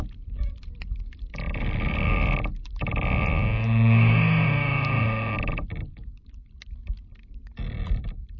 Šlavantai, Lithuania - Creaking rotten tree
A rotten tree, creaking and squeaking from being moved by the wind. A slight rain is also heard falling on the tree's surface, but it all calms down towards the end. Recorded with 4 contact microphones and ZOOM H5.
Alytaus apskritis, Lietuva, 19 March 2021, 17:30